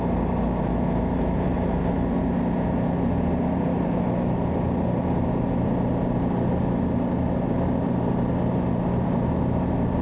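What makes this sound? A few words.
ferry horn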